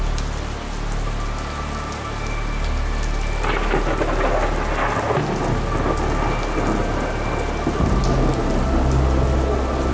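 Thunderstorm: steady rain falling, with a crack of thunder about three and a half seconds in and a deep, rolling rumble of thunder from about eight seconds on.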